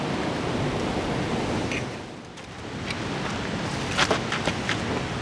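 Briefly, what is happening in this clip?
Bacon sizzling in a frying pan on a camp stove: a steady hiss with scattered pops and the clicks of metal tongs against the pan.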